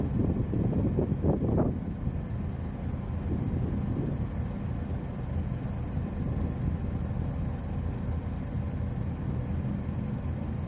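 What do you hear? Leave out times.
Steady low marine engine drone.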